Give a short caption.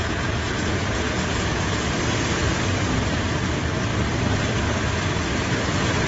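Wind blowing over the microphone as a steady low rumble, growing slightly louder as a gust builds.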